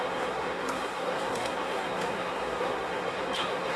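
Upright garment steamer running, a steady hiss of steam from the hand-held head with a faint steady hum under it, and a single sharp click near the end.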